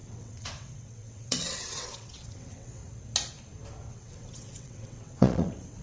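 A metal spoon clinking and scraping against a pan and a plastic plate as creamy pasta is served out: four separate knocks, the second followed by a short scrape, and the loudest a dull thud about five and a half seconds in. A faint steady hum runs underneath.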